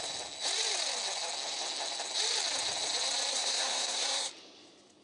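DeWalt cordless impact wrench running for about four and a half seconds, undoing a connecting-rod cap bolt on an engine block. It gets louder about half a second in and again near the middle, then stops suddenly.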